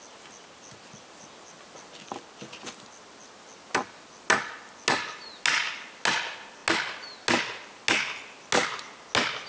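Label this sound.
hatchet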